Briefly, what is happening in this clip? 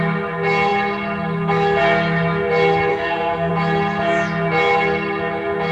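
Church bells ringing in a full peal, several bells swung together so that their strokes overlap steadily.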